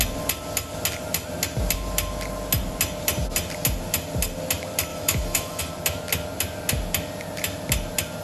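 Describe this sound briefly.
Hammer repeatedly striking sheet steel clamped in a bench vice, shaping a new repair piece.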